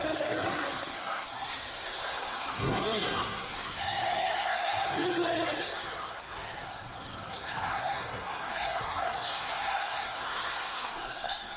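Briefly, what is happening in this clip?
Basketball game in a large gym: a ball bouncing on the hardwood court amid players and spectators shouting.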